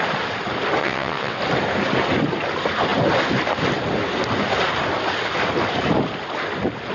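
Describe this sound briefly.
Rushing water and a rider sliding down a Polin fibreglass body slide, with wind buffeting the microphone, the noise surging and dipping through the turns.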